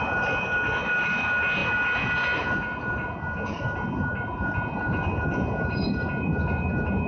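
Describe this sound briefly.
Norfolk Southern freight train of covered hoppers and gondola cars rolling through a level crossing, its wheels rumbling and clattering over the rails, with the crossing bell ringing steadily.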